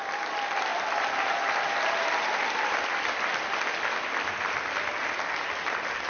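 Audience applauding: dense, steady clapping, with a faint drawn-out call from the crowd in the first couple of seconds.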